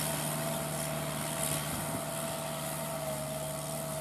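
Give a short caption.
Kubota L5018VN tractor's four-cylinder 50 hp diesel engine running steadily while working a rear rotary tiller through dry rice stubble. It slowly fades.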